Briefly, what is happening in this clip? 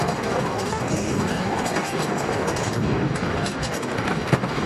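Wooden side-friction roller coaster train running along its track, heard from on board: a steady rumble of wheels with a dense clatter throughout.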